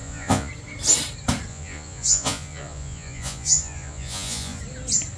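Irregular sharp knocks or taps, roughly one every second or so, the loudest about half a second in, with short high chirps between them and a steady low hum underneath.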